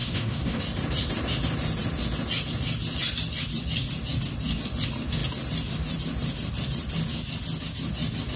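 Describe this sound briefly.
Steel kitchen knife blade being rubbed back and forth on a wet sharpening stone.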